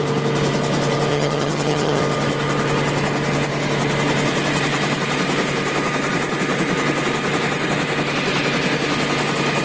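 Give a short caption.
Helicopter engine and rotor running steadily on the ground: a loud, unbroken drone with a rapid chop.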